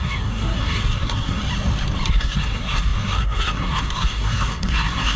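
A fishing reel being wound in with a fish hooked, a quick scratchy clicking, over a steady low hum.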